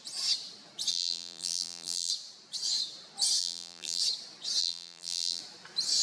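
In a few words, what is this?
chirping call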